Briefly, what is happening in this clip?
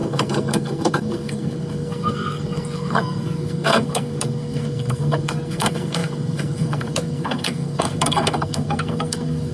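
Irregular clicks and knocks of steel bar clamps being set across a wooden table frame and screwed tight, metal knocking against wood.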